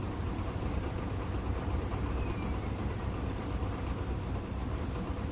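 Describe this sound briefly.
Aquarium filter motor running.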